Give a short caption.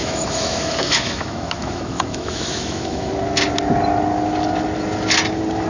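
Gusts of wind noise on the microphone with a few clicks.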